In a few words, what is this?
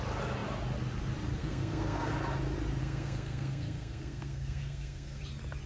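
vehicle engine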